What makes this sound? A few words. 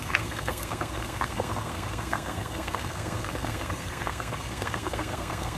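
boiling stew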